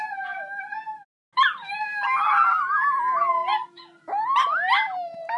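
Dog howling in three long drawn-out howls with wavering pitch, split by brief pauses, the middle one the longest and the last rising toward the end.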